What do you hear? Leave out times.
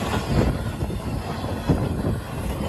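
Empty intermodal cars of a CSX freight train rolling past, their steel wheels running on the rails, with wind buffeting the microphone.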